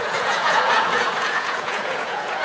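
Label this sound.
audience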